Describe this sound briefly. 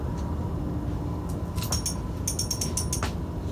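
Spinning reel being cranked to bring in a hooked catfish, its gears ticking.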